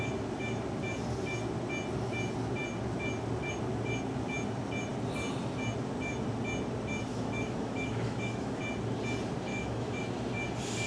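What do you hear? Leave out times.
Electric commuter train heard from the cab, creeping along an underground station platform on its way to a stop at the terminus: a steady running hum and rumble.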